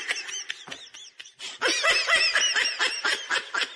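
Laughter in quick repeated bursts, several a second, high-pitched and chirpy.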